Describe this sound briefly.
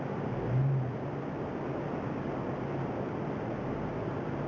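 Rushing creek water over rocks, with a rock-crawler buggy's engine running at low revs under it, rising and falling as the throttle is worked to crawl over boulders and into the creek.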